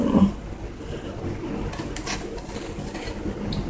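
Rotary cutter's round blade rolling through shirt fabric on a table, a faint steady sound, after a brief hummed voice at the start.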